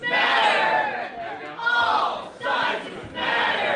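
A group of voices chanting a protest slogan, loud shouts repeating about once a second.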